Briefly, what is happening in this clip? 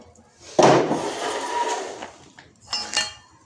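Clatter and scraping as a tray is pulled out from under a block of plastic juice bottles on a steel table, bottles knocking together and plastic shrink film crinkling. It comes as a few separate sudden knocks and scrapes.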